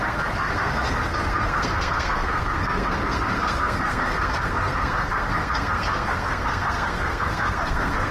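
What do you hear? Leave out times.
Model passenger cars rolling slowly along model railroad track: a steady whirring rumble of small metal wheels on rail, with occasional light clicks.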